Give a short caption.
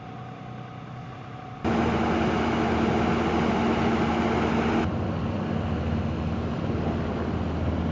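Vehicle engines running in the street.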